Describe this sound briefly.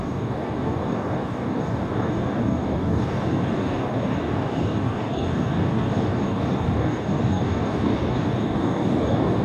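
Class 380 electric multiple unit pulling slowly into the platform, its running noise growing steadily louder as it nears, with a thin steady high whine.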